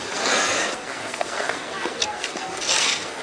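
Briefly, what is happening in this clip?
Hockey sticks and ice skates on an outdoor rink: a steady scraping hiss of blades on ice under faint background voices.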